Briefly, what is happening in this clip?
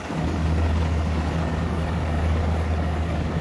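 Diesel engine of a crawler rice combine harvester running steadily while harvesting, a constant low hum with mechanical clatter over it. The sound dips briefly a few times.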